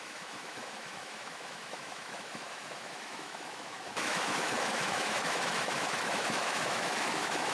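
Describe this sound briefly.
Muddy stream water rushing over a small cascade, a steady, noisy rush of flowing water.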